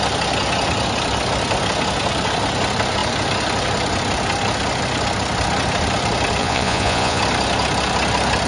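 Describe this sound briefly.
Turbocharged Mack diesel engine of a 2000 Mack CH613 dump truck idling steadily.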